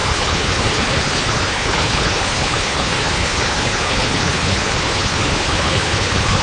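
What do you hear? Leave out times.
Waterfall: a steady, unbroken rush of falling water that holds an even level throughout.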